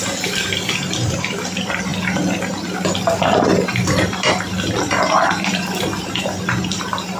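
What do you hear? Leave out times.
Half-boiled baby potatoes deep-frying in hot oil: steady sizzling and bubbling, dotted with many sharp crackles and pops.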